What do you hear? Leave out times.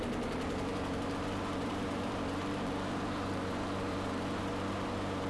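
Briggs & Stratton lawn mower engine catching at once and running steadily at its governed speed, which the owner judges about right, if a touch low, after bending the governor linkage.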